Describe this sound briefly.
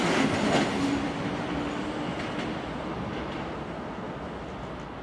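Toei 5300-series electric train passing close by, its wheels clattering over rail joints in a quick regular beat.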